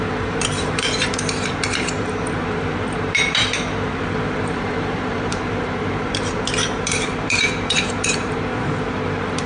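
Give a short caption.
A metal spoon clinks and scrapes against a non-stick frying pan while vegetables in tomato sauce are stirred.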